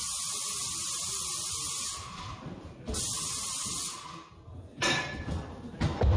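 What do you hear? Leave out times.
Airless paint spray gun hissing steadily as it sprays a mist coat onto new plaster, with a steady high tone under the hiss.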